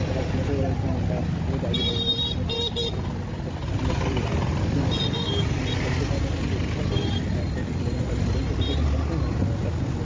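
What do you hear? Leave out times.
Steady rumble of a motorcycle being ridden through dense town traffic, with short high-pitched vehicle horn beeps from the surrounding traffic sounding several times.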